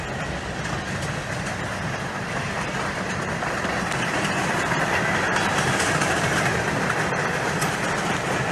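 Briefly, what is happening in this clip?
Freight train passing close by.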